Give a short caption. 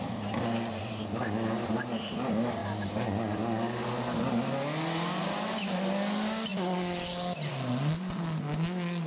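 Lancia Delta Proto S7 rally car's engine revving up and down over and over as it weaves through a cone slalom, each gate bringing a drop and a fresh climb in pitch.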